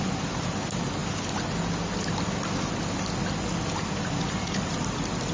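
A plastic spoon stirring a thin blended mushroom mixture in a ceramic bowl, giving a few faint clicks and scrapes over a steady background noise.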